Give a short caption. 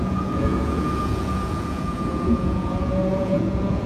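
Comeng electric suburban train pulling out of the station past the platform, its traction motors whining in several tones that climb slowly in pitch as it gathers speed over the wheel and running rumble.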